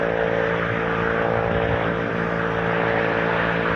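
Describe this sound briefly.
Steady motor-like drone, a hum of several fixed tones that holds unchanged throughout, over a hiss of surf.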